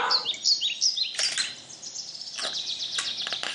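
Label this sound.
book pages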